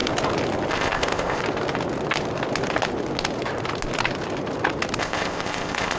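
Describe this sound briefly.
Wood campfire crackling.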